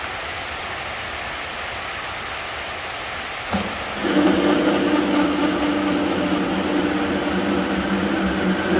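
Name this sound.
machine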